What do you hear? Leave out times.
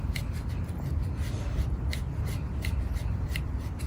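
Hands working bucktail hair and tying thread around a jig head held in a vise: soft rubbing and handling with a few light ticks, over a steady low background rumble.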